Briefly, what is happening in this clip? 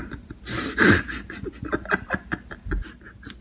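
A person laughing in several bouts of quick, pulsing giggles with breathy gasps between them.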